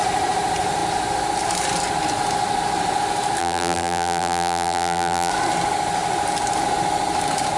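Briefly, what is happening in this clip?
Automatic packaging machine running: a steady motor whine with scattered clicks and ticks from its mechanism.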